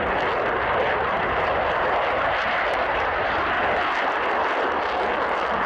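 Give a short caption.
Loud, steady jet noise from an F-35A's afterburning turbofan as the fighter takes off and climbs on afterburner.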